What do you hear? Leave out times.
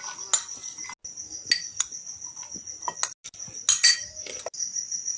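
Metal spoon clinking and scraping against steel bowls in scattered sharp clicks while food is scooped and mixed, with a cricket chirping steadily in the background.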